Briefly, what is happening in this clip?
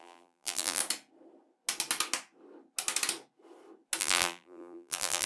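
Small magnetic balls clicking and clattering as strips of them are snapped together, pulled apart and set down on a table.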